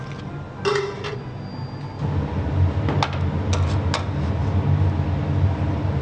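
Restaurant kitchen clatter: metal dishes and utensils clanking, with a loud clank about half a second in and sharp clicks a few seconds later. A low steady hum comes in about two seconds in.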